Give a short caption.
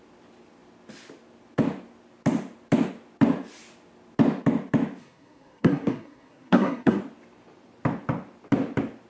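A hammer knocking on luxury vinyl plank flooring, tapping the planks into place at the edge of the laid rows.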